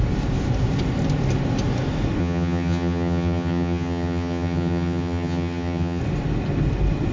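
Road noise inside a moving car's cabin: a steady low rumble, with a few faint clicks about a half to two and a half seconds in.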